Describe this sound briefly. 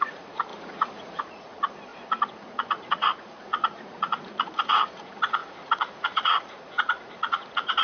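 Red-legged partridge singing.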